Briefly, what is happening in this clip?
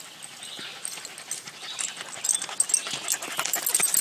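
Footsteps of a person and a dog on a dirt trail strewn with dry leaves.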